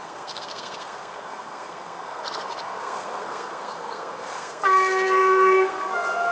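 A locomotive air horn sounds the Rp1 'attention' warning signal about four and a half seconds in. It gives one loud note of about a second, then a note that shifts in pitch, and a short final blast near the end. The horn belongs to a PKP class 201Eo (modernised ET22) electric locomotive approaching with a freight train.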